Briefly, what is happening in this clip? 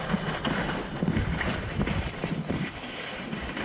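Skis sliding and scraping over packed snow on a downhill run, with wind buffeting the microphone.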